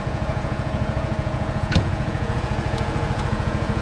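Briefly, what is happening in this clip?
The PATAK Motors car's 450 cc quad-bike engine idling with a steady, even pulse.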